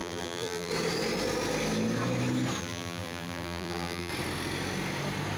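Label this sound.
vehicle engine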